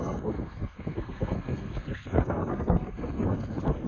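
Wind buffeting the microphone in gusts, over water lapping at the shore.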